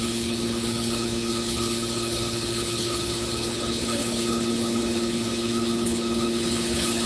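Hydraulic metal baler's power unit running: a steady motor-and-pump hum with a whine over it, a little louder from about halfway through.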